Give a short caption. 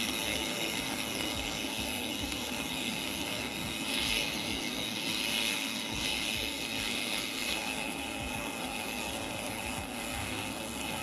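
Square-wave AC TIG welding arc from a Taiwan Power TIG-200ADP inverter welder, set without pulse, buzzing steadily.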